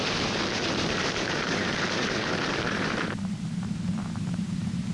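Roar of a tornado's wind, cutting off abruptly about three seconds in and leaving a lower, steady rumble.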